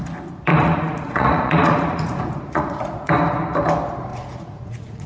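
Stone pestle pounding and grinding chiles in a volcanic-stone molcajete: about five sharp, stony knocks with a short ring in the first half, then softer crushing and scraping as the pounding eases.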